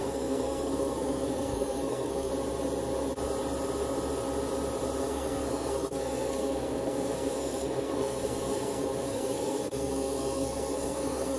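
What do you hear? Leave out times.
An airbrush spraying with a steady hiss of air over the constant hum of a running motor.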